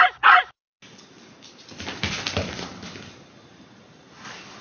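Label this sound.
dog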